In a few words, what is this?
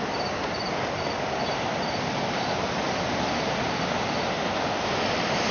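surf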